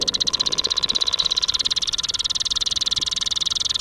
Earthenware vessel placed in a spring
An earthenware (ceramic) vessel submerged under water. The vase has been fitted with a contact microphone and the sound is produced by air escaping its pours as they are filled with water. The item is made from the clay sourced from the spring.